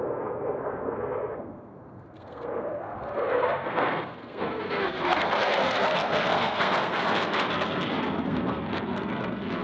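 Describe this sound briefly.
F-15 Eagle twin turbofan jets on low-level passes: crackling jet noise in several separate bursts.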